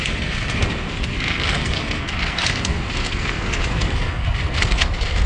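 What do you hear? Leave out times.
Wind buffeting the microphone of a camera on a moving bicycle, a steady low rumble with the hiss of tyres rolling on a concrete path, and a few brief high ticks.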